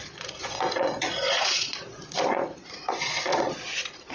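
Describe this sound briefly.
A utensil scraping and clattering on a flat tawa griddle as a toasting bread sandwich is turned over, in irregular spells.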